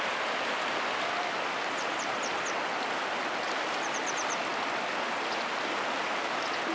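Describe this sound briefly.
Shallow river running over rocks and riffles, a steady rushing hiss. A small bird gives short high chirps in quick groups of three or four, several times.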